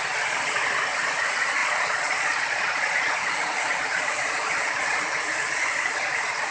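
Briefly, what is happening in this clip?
Heavy rain pouring steadily onto roofs and a flooded lane, an even, unbroken hiss of falling and splashing water.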